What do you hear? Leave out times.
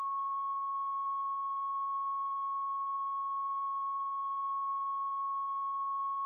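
Steady single-pitch line-up reference tone recorded with colour bars at the head of a broadcast videotape.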